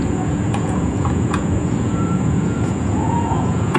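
Electric stand fan switched on for a test after a motor repair: a steady low hum, with one sharp click near the end as the fan is handled.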